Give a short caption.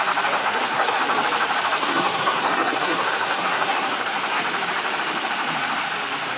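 H0-scale model train, a steam locomotive hauling passenger coaches, running along the layout track with a steady, fast, even rhythmic clatter.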